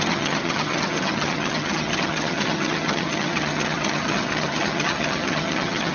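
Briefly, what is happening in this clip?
HD190 roll-feed block-bottom kraft paper bag making machine running.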